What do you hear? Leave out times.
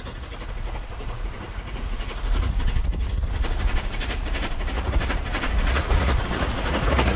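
Steam train hauled by Isle of Man Railway tank locomotive No. 12 Hutchinson running past, with rumble and wheel clatter.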